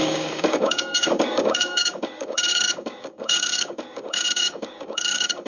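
Dot-matrix printer printing: a short whir at the start, then six even buzzing passes of the print head, each about a third of a second long and just under a second apart.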